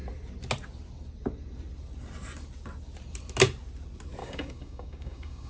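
A few light clicks and taps from small items being handled on a sewing table, the loudest about three and a half seconds in, over a low steady hum. The sewing machine is not stitching.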